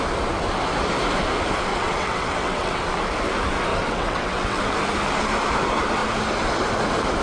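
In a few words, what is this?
ocean waves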